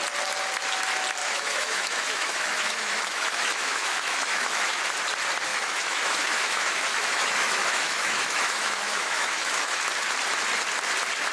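A large audience applauding steadily: dense, even clapping that runs on without a break.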